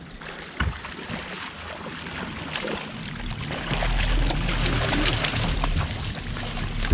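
Water splashing as a hooked striped bass thrashes at the surface beside a boat, getting louder about halfway through, over a low rumble.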